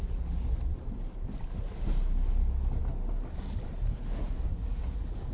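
Wind buffeting the microphone over the rush and splash of churning water in the wake of a moving boat.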